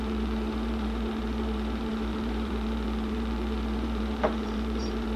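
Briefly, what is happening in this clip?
Steady mechanical hum and whir of a film projector's motor and fan running, with a few faint clicks and knocks scattered through.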